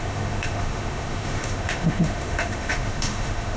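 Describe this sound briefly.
Light, scattered clinks and taps of a spoon against a ceramic bowl as ingredients are scraped from it into a pot of coconut milk.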